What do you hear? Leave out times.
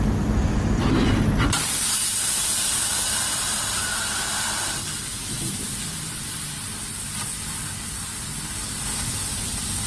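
750 W Raycus fiber laser cutting 10 mm carbon steel.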